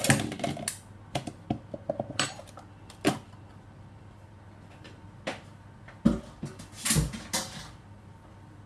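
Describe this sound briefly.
Irregular clinks and knocks of kitchen utensils and mixing bowls being handled, in scattered clusters with short gaps between them.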